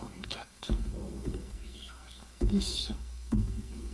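A few keystrokes on a laptop keyboard entering a price, with low, half-whispered muttering and a few dull thumps.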